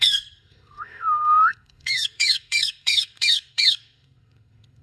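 Indian ringneck parakeets calling: one sharp squawk, then a drawn-out whistled note that turns upward at its end, then a quick run of six harsh squawks.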